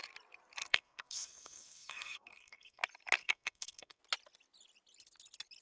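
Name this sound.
angle grinder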